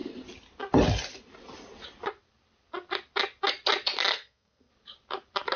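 A small pet parrot chattering in short, scratchy chirps, a quick run of them in the middle and a few more near the end, after a single thump about a second in.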